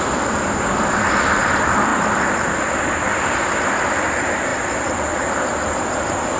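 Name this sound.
insects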